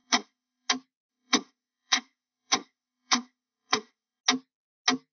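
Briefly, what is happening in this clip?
Wooden mechanical metronome ticking steadily at 100 beats per minute.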